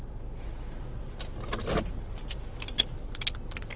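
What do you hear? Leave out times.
A scatter of light clicks and crinkles from a plastic water bottle being handled, its cap twisted.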